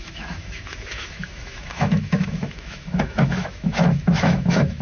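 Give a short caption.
White baekgu puppies moving about in grass and dry straw close to the microphone.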